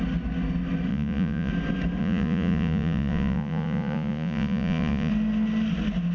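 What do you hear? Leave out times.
MG Midget race car's four-cylinder engine at racing speed, heard from the cockpit, its pitch climbing slowly and dropping back several times as it is driven through corners.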